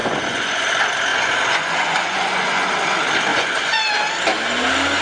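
Automated side-loader garbage truck working at the kerb: steady engine and hydraulic noise as its arm lifts and empties a cart. A short high tone sounds about three and a half seconds in, and a whine rises steadily in pitch near the end as the truck moves off.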